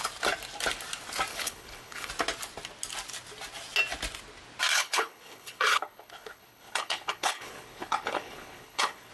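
Thin tin-plate ration can and its lid scraping and clicking against each other and a stainless steel tray as the lid is worked as a lever to pry a wrapped chocolate bar out of the can. A run of small clicks and scrapes, with a few louder metallic clanks in the second half.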